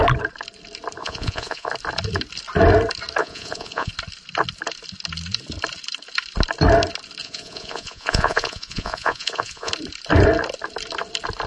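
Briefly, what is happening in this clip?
Underwater sound picked up by a camera beneath the surface: water sloshing and gurgling against the housing.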